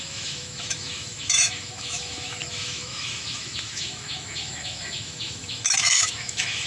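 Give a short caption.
Outdoor ambience with small birds chirping faintly on and off, broken by several sharp clicks or clanks.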